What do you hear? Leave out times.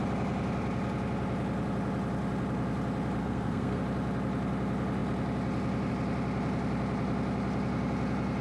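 Inboard diesel engine of a popopô Amazon riverboat running steadily under way, an even pulsing drone, with the hiss of the boat's wake along the hull.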